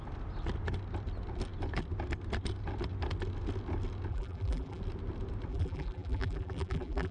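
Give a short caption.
Wind buffeting the microphone as a heavy steady rumble during a bike ride, with frequent small clicks and rattles from the bike on the road.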